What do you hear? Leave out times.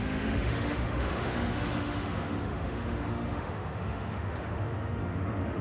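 Airbus A320 jet engines heard from a distance as it lands.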